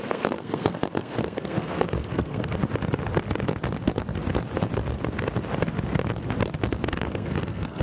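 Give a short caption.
Aerial fireworks display: a dense, continuous barrage of shell bursts and crackling, the bangs following one another without pause.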